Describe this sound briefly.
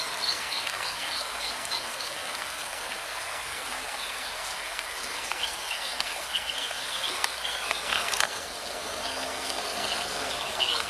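Fast-flowing river water rushing steadily.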